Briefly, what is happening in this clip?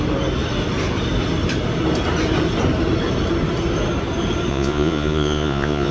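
Kawasaki R211T subway train running at speed, heard from the open gangway between cars: a steady low rumble of wheels on rail.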